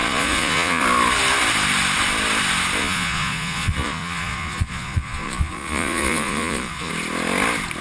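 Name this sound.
dirt bike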